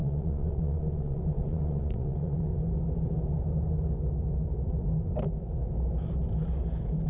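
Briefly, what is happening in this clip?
Wind rushing over the microphone on a fast bicycle descent, a steady low rumble throughout.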